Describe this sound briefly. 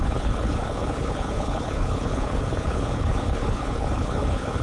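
Grooming stand dryer running, blowing a steady rush of air onto a dog's coat during hand fluffing.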